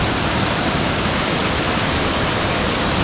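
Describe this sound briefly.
Loud, steady rush of falling water from a waterfall.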